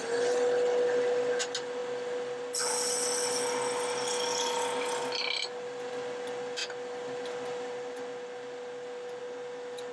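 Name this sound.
wood lathe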